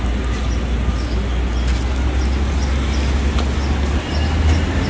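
City street ambience: a steady low rumble of traffic with faint scattered noises on top.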